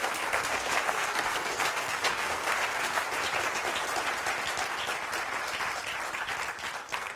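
Audience applauding, many hands clapping steadily, the applause fading and dying away near the end.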